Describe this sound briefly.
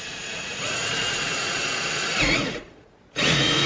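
Cordless drill boring a hole through a UTV's plastic roof panel.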